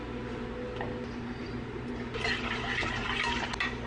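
Kitchen clatter: a metal pan knocking and scraping against a ceramic bowl as pasta is tipped out of it, with a few sharp clinks in the second half.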